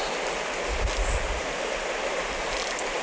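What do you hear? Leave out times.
Steady rushing of a shallow river running over stones.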